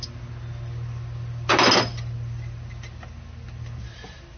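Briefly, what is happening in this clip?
Scattered clinks and knocks of hand tools on metal in a car's engine bay as the air-conditioning lines are taken off the compressor.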